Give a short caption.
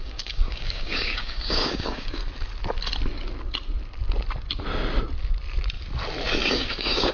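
Close-miked biting into and chewing a braised pork knuckle, a dense run of small clicks and crackles from the meat and skin being bitten and chewed.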